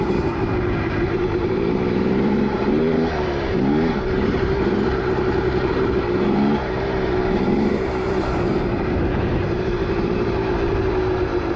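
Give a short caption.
Two-stroke dirt bike engine running at a steady pitch.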